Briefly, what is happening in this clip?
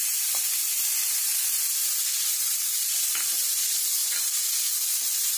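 Chopped tomatoes sizzling in hot oil with browned onions in a deep frying pan, stirred with a spatula that knocks and scrapes against the pan a few times.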